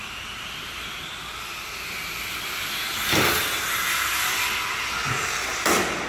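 RC car motor whining as the car drives, slowly getting louder, with two sharp knocks about three and six seconds in.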